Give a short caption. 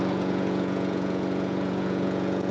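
Toro Recycler Vortex lawn mower's Briggs & Stratton single-cylinder engine catching on the pull.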